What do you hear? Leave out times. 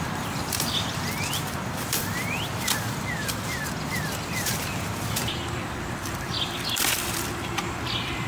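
Dry, gone-to-seed arugula plants being pulled up and handled: the brittle stalks and seed pods rustle.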